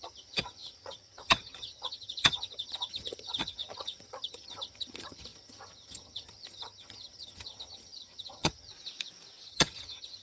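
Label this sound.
knocking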